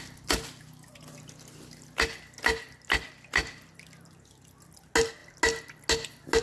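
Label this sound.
hammer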